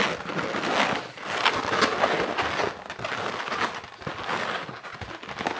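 Latex modelling balloons squeaking and rubbing against each other as they are twisted and a bubble is locked into the base of the head, in short irregular squeaks and rustles.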